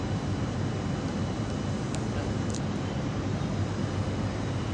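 Steady low rumble of distant city traffic heard from high up a tower, with a couple of faint high ticks a little past two seconds in.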